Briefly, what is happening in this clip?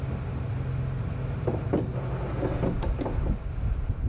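Steady low machine hum.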